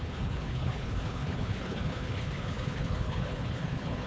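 A Toyota Vios sedan's engine running steadily as the car creeps forward slowly through a tight turn.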